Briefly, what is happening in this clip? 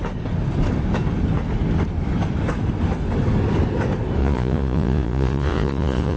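Boxcars of a Pan Am Railways freight train rolling past: a steady rumble of steel wheels on rail, with repeated clicking as the wheels cross rail joints.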